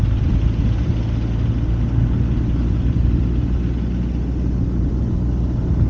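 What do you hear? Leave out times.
Vehicle engine idling steadily: a low, even hum.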